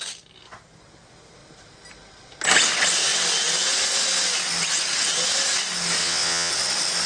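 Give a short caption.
Tamiya TT-01 RC car's electric motor and shaft-driven four-wheel-drive drivetrain running at speed with the wheels spinning in the air, a steady, high whirring.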